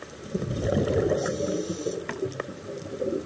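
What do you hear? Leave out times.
Underwater sound from a scuba diver's camera: a steady rushing hiss with scattered sharp clicks and irregular bubbling surges of exhaled regulator air.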